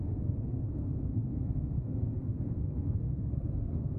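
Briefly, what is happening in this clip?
Cabin noise of a Boeing 787-9 during its landing rollout: a loud, steady low rumble of engines and wheels on the runway.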